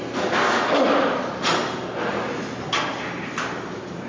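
A set of heavy weighted dips on a dip station: four short bursts of effort noise and knocks, one with each rep, the first and longest about half a second in.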